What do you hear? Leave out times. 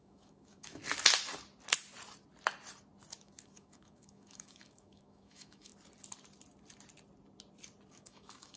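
Clear beaded slime being poked, squeezed and stretched by hand: scattered sticky clicks and small pops.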